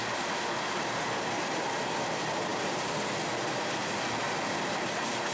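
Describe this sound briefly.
Empty steel coal hopper cars of a freight train rolling past on the track, a steady rolling rattle and rumble with no breaks. A faint steady high tone runs under it.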